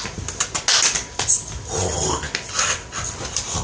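A dog panting and scuffling during rough hand play, with a sharp smack about half a second in.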